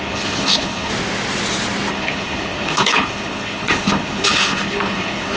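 Plastic ruler and sheet of paper being handled on a desk: a few soft clicks and taps about two and a half and three and a half seconds in as the ruler is picked up and laid on the paper, with light paper rustling over a faint steady hum.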